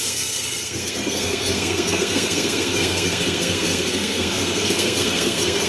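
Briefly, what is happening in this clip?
Homemade toroidal coil winder running: a small motor fed from a battery charger turns the large metal winding ring through a polyurethane O-band belt, giving a loud, rough running noise, which the builder puts down to loose objects.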